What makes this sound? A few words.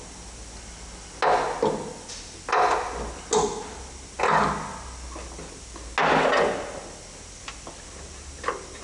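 screwdriver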